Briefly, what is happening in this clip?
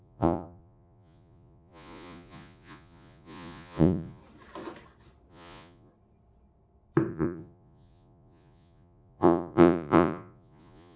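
A cardboard shoebox handled in cotton-gloved hands: irregular rubs and scrapes of glove on cardboard, with sharper knocks as the box is turned over and bumped on a wooden table.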